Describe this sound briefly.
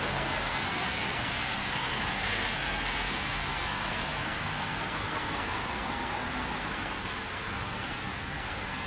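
Steady road traffic: cars passing in a continuous wash of tyre and engine noise.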